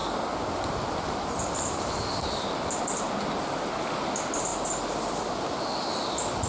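Outdoor garden ambience: faint, short high chirps, often doubled, every second or so, and a falling call every two to three seconds from small wild creatures. A low rumble swells near the end.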